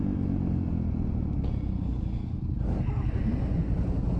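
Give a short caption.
Motorcycle engine from the rider's helmet camera.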